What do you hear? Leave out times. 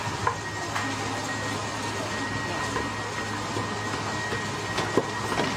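Food-stall background.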